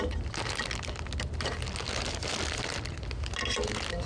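Clear plastic bag crinkling and rustling in the hands, irregular throughout, with a few light clicks of small plastic parts.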